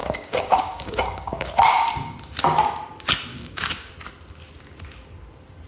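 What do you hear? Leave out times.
Green slime squeezed out of a plastic container and worked by hand, making dense wet crackling, squishing and popping.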